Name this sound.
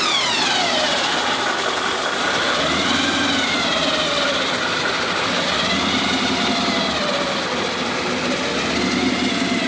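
truck engine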